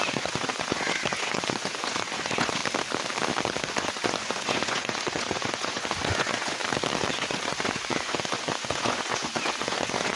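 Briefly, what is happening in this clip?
Steady rain falling on a flooded road and wet grass: a constant hiss made of countless small drop splashes on the puddles.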